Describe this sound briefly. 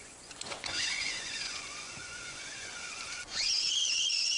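Spinning reel whirring as line is cranked in, after a few sharp clicks.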